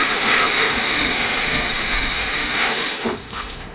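Small electric screwdriver fitted with a 10 mm socket, running steadily as it backs out a headlight mounting bolt. It stops about three seconds in.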